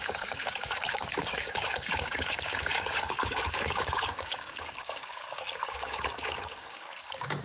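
Water pouring from a plastic gallon jug into a chickens' black water bowl, splashing as it fills. The pour weakens about halfway through and stops near the end.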